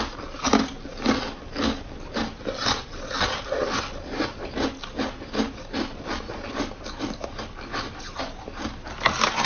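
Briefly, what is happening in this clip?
Pink carbonated ice being bitten and chewed.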